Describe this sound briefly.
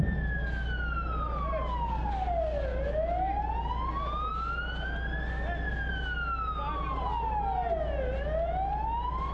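Emergency vehicle siren in a slow wail.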